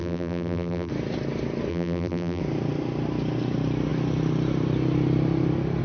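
A motor vehicle's engine running steadily, getting a little louder toward the end and falling away just after.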